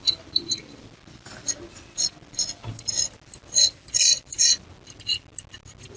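A flat metal scraper blade scraping thick rust-removing gel off a rusty iron ring: faint, short, wet scrapes and clicks, coming thickest and loudest about three and a half seconds in.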